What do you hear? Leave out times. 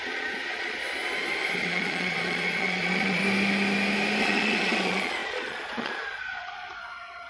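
70 mm 12-blade electric ducted fan on a 3S LiPo running on the ground: a steady rushing whine that climbs slightly in pitch.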